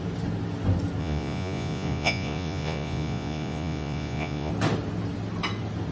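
Knife and fork clinking against a plate three times while cutting into food, over a steady low mechanical hum.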